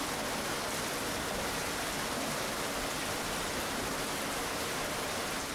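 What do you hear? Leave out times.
Steady rain falling on window glass, a dense, even hiss.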